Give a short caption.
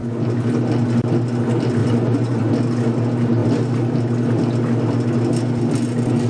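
Laundry-room washing machine running, picked up with the phone resting on top of it: a loud, steady motor hum with machine vibration.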